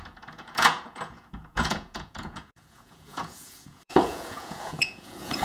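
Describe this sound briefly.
Door hardware clicking and knocking.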